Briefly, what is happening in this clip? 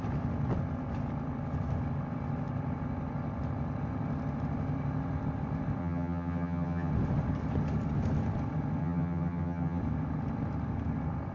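Caterpillar C13 ACERT diesel engine of a 2006 MCI D4500CL coach, driving through an Allison automatic transmission, running steadily under way.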